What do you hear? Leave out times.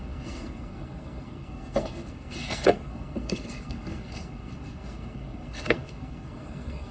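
Cup-noodle containers being handled and set down on a wooden table: a handful of light knocks.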